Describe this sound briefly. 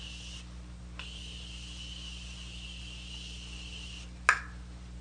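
Morphe Continuous Setting Mist spray bottle misting onto a face in two long, steady hissing sprays.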